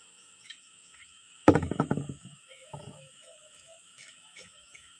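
A red plastic basin is set down hard on a concrete road about two seconds in, a loud clatter that rings briefly, followed by a smaller knock a second later. Insects drone steadily and high throughout.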